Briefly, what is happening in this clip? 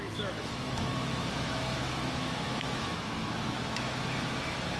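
A minivan's engine running steadily at idle in a low, even hum.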